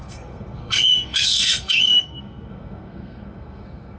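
White-bellied caique giving three loud, harsh squawks in quick succession about a second in, the middle one the longest.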